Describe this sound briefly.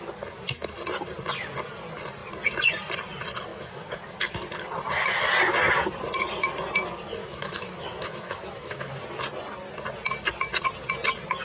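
Eating sounds: wooden chopsticks clicking against a ceramic rice bowl and chewing.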